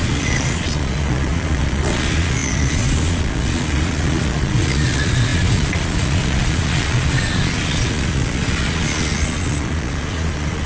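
Several short hisses of a WD-40 aerosol can sprayed into the cylinder head bolt holes of an engine block, to soak dirty threads, over a steady low engine rumble.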